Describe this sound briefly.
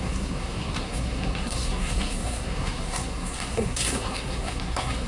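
Rotisserie chicken being pulled apart by hand and chewed close to the microphone, with irregular sharp clicks of mouth and meat.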